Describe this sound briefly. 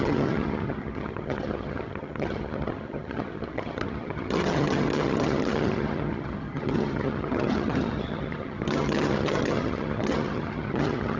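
Fireworks and firecrackers going off all around: a constant crackle of sharp pops.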